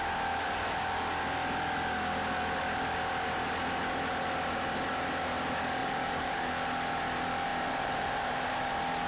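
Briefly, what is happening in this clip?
Corded electric jigsaw running continuously as it saws through a laminate countertop, the motor whine steady and loud with the blade rasping through the board, its pitch shifting slightly a few times as the load changes.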